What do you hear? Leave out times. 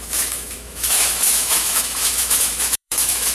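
Paper receipts stuck to a body rustling and crackling irregularly as hands rub and press them.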